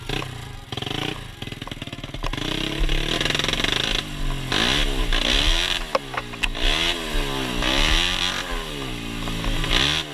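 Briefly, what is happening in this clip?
Yamaha Jupiter single-cylinder four-stroke engine of a trail bike being ridden, its exhaust note rising and falling again and again as the throttle is opened and closed.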